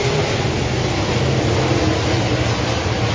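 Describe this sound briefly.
A pack of dirt-track race cars running at racing speed around the clay oval, their engines blending into one loud, steady din.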